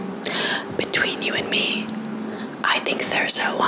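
A woman's whispered, soft-spoken speech.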